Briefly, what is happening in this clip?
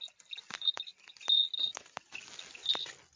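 Small metal bells jingling in short, irregular shakes, with a few sharp clicks among them.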